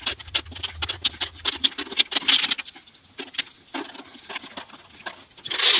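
500-yen coins clicking and clinking as they are slid across a wooden tabletop and tapped into stacks. Near the end comes a denser, louder run of clinks.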